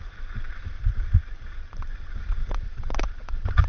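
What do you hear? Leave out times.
Skis hissing and scraping through fresh powder snow during a fast run, with wind rumbling and buffeting on the microphone and scattered knocks and clicks from the skis and poles.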